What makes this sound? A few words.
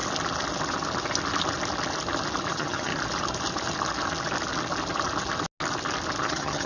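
simmering food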